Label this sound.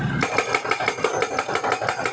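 post driver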